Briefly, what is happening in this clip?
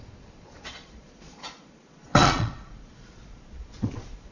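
Crockery and kitchen utensils being handled and set down: about five separate clatters and knocks.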